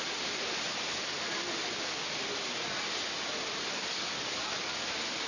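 Steady hiss of rain falling, even and unbroken.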